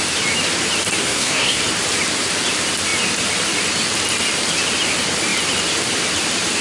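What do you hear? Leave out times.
Forest rain ambience: a steady hiss of rain with faint, flickering high chirping running through it, and a couple of soft ticks.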